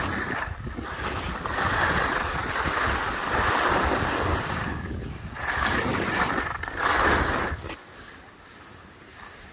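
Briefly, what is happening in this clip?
Skis scraping and hissing over packed snow through a run of turns, swelling and fading with each turn, mixed with wind on the microphone.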